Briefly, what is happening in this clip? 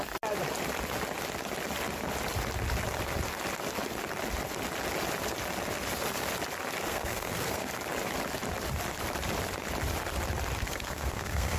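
Steady rain falling, an even hiss of drops throughout, with a few low rumbles now and then.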